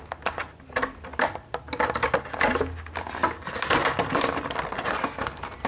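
Clear plastic blister packaging crinkling and crackling in irregular clicks as a toy figure is handled and worked loose from it.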